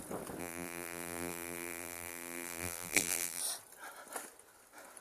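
Mountain bike rolling over a dirt singletrack with tyre rumble and rattling. About two and a half seconds in there is a single sharp crack, which the rider takes for a branch snapping, and then the riding noise drops off.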